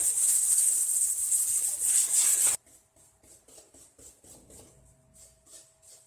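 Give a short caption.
Sandpaper rubbing by hand on a plywood speaker cabinet.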